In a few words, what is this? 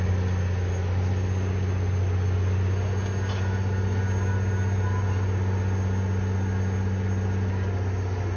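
bulldozer engine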